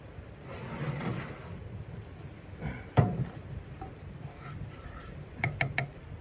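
A steel frying pan and kettle are shifted on a steel wood-stove top: a scraping slide, then one loud metal clank about three seconds in. Near the end comes a quick run of about four knocks of a wooden spatula against the pan, each with a short ring.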